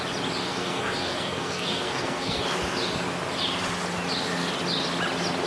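Small birds chirping, a string of short falling notes a fraction of a second apart, over a faint steady low hum.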